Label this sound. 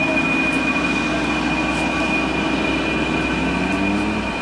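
engine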